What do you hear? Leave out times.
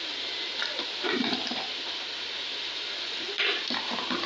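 A metal ladle stirring a thick chicken curry in a metal pot.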